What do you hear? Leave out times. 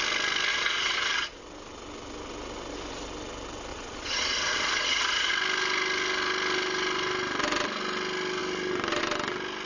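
Scroll saw running, its fine blade going up and down through a walnut board as a cutting-board shape is cut out.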